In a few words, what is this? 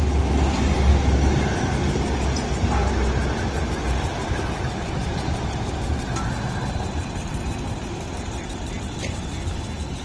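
tram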